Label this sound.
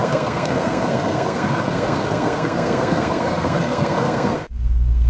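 stream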